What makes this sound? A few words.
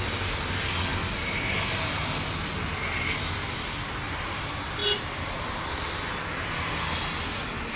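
jet engine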